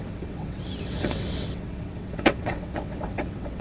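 Glass dip pen being dipped into a bottle of fountain pen ink: a few faint, sharp clicks of glass on glass, with a short soft hiss about a second in, over a faint steady hum.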